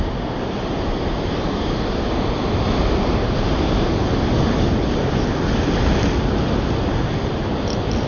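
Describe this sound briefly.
Ocean surf washing steadily onto the beach, with wind rumbling on the microphone.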